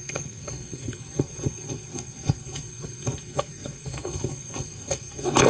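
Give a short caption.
A screwdriver turning a steel screw out of a metal phone part.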